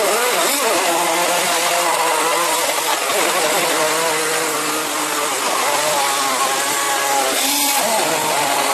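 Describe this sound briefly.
Cordless, battery-powered BlendLive&Go personal blender running, a few light handling clicks.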